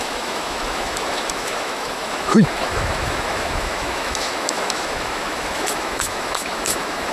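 River water flowing with a steady rush. A brief low vocal sound comes about a third of the way in, and a few sharp clicks come near the end.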